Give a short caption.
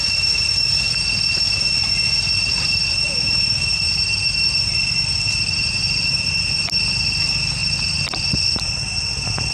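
Insects trilling: one steady high-pitched trill.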